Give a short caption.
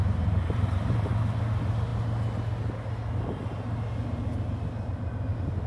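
Several BNSF diesel-electric freight locomotives passing at speed, their engines making a steady low drone.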